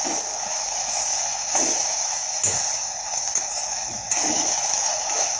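Soaked moth bean sprouts sizzling in oil in a kadhai as they are sautéed: a steady frying hiss, with a few sharp clicks of the spatula against the pan.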